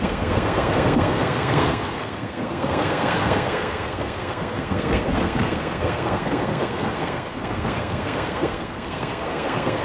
Soundscapes > Nature
Medium Waves Splashing Against Big Stone Wall
Recorded with Zoom H6 XY-Microphone. Location: Agistri / Greece, located 10m above the waves on the stone wall